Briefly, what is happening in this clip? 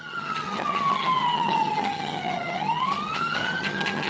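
Ambulance siren on wail, heard from inside the cab.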